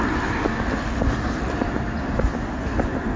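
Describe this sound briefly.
City street traffic: passing vehicles making a steady rumble.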